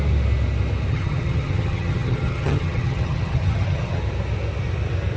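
A steady low rumble with hiss, and one short sharp click about two and a half seconds in.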